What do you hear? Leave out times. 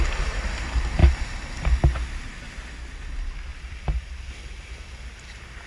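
Surf breaking and washing over rocks.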